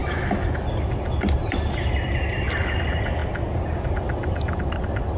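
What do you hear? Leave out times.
Pileated woodpecker striking a rotting log: scattered, irregular sharp knocks as it excavates the wood. Other birds sing short repeated phrases over a low background rumble.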